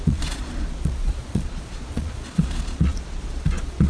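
Glue stick rubbed in short strokes along a black card frame, giving soft, dull taps about twice a second.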